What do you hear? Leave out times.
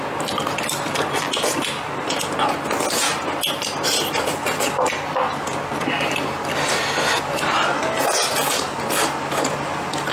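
Close-miked eating: chewing and mouth sounds, with chopsticks and utensils clicking and scraping against ceramic plates and bowls in short, irregular clicks.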